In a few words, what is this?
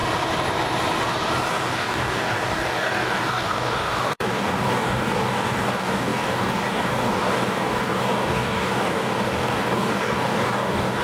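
siren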